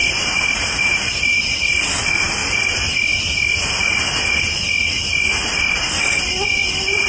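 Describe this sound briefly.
Night insect chorus: crickets trilling steadily.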